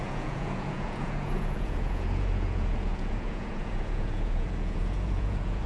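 Steady low rumble and hiss of outdoor background noise, the rumble growing louder about two seconds in.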